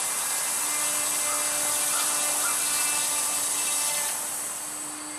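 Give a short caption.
High-pitched whine of the RC Factory Edge 540 Mini's electric motor and propeller at speed.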